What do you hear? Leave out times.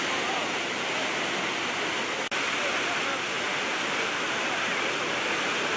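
Muddy floodwater of a swollen wadi rushing in a steady, loud torrent.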